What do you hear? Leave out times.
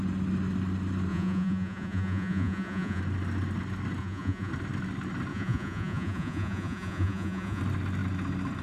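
Kubota DC-70 Plus rice combine harvester's diesel engine and machinery running at a steady drone as it cuts rice.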